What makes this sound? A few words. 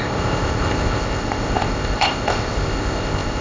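food handling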